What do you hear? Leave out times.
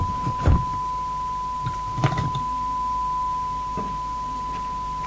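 A steady test tone from the CB radio test set-up, with scattered knocks and clicks as the metal mounting bracket and case of a Mustang 3000 CB radio are handled on the bench.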